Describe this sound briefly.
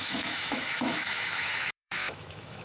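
Vegetables and fish in a sauce sizzling in a frying pan while a metal spatula stirs, with a few short knocks of the spatula against the pan.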